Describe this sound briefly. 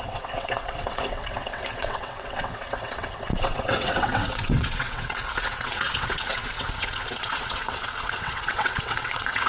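Eggs and chicken salami slices frying in a pan: a steady sizzle with fine crackling.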